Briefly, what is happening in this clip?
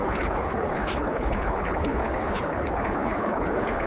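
Steady rain falling on the river and surrounding leaves: an even hiss with many scattered ticks of individual drops.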